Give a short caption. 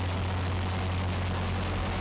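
Align T-Rex 450 RC helicopter in flight: its electric motor, gears and rotor blades running with a loud, steady drone, picked up close by a camera mounted on the helicopter itself.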